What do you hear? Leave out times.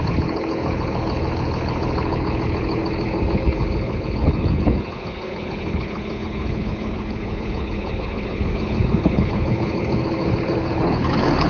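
Tractor engine running steadily, driving a Kuhn Knight 3142 reel mixer wagon whose hydraulic discharge door is being worked, with a few louder clanks and rattles from the machinery at intervals.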